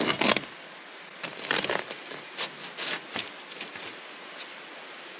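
Knife sawing through the crisp crust of a freshly baked damper loaf on a wooden chopping board. It makes a run of crunching, crackling scrapes, loudest at the start and then fewer and sparser.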